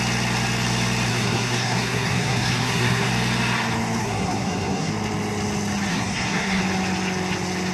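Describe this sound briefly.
Engine driving a circular sawmill blade.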